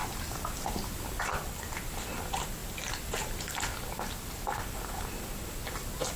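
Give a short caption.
A dog chewing and biting into a piece of Vienna baguette.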